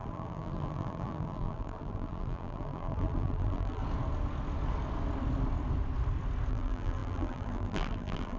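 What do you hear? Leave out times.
Motor vehicle engine noise.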